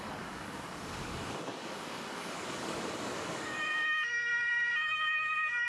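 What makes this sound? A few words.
siren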